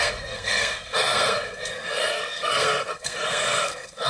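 A man breathing heavily in breathless gasps, one about every second and a half.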